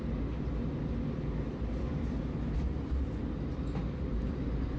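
MAN Lion's City Ü city bus running: a steady low drone, with two short thumps about two and a half seconds in.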